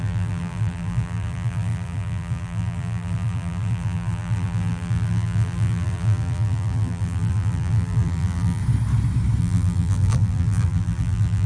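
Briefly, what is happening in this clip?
Rover SD1 3500SE's 3.5-litre V8 idling steadily.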